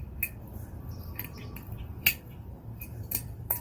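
Scattered sharp metal clicks and taps, about five in four seconds, from hands and small parts being worked on a 1982 Sachs moped engine, the last one ringing briefly; a steady low rumble runs underneath.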